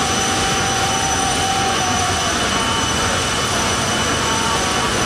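J60 turbojet engine of a jet-powered drag truck idling, a steady rushing noise with constant high whistling tones from the turbine.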